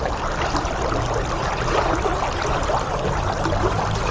Joneliškės, Lithuania - winter crystal river
winter crystal river
Utenos apskritis, Lietuva, 12 January